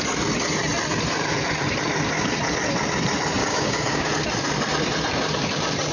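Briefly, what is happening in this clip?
Steam locomotive heard from its footplate: a loud, steady rush of steam and running noise.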